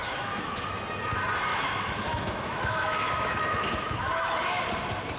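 A basketball being dribbled on an indoor court, with a string of sharp bounces, under the chatter and shouts of a crowd in a large hall.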